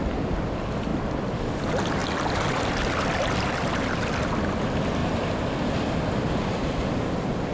Cape San Diego, Taiwan - On the coast
On the coast, Sound of the waves
Zoom H6 MS mic+ Rode NT4